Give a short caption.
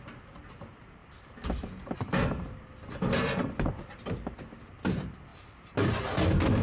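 Sheet-metal access panel of a Lennox furnace cabinet being unlatched and lifted off, rattling and clanking.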